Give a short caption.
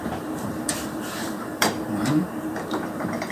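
Screwdriver loosening the cover screws on a gas detector's enclosure: scattered light clicks and ticks of the tool against the screws and housing.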